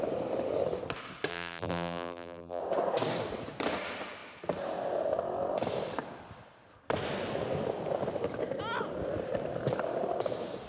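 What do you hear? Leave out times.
Skateboard wheels rolling over wooden ramps and a smooth floor, broken by repeated sharp clacks of the tail popping and the board landing.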